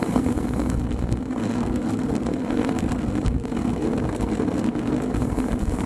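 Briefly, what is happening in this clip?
Wind buffeting the microphone and road noise from a road bike riding at speed, over a steady low hum.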